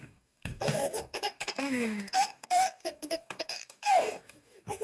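A baby laughing hard in many short bursts of giggles that rise and fall in pitch, starting after a brief pause about half a second in.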